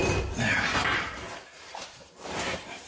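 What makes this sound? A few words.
wheel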